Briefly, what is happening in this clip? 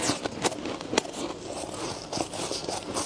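Powdery freezer frost crunching and crackling as gloved hands dig into a heap of it and pack a handful, with many sharp crackles scattered through.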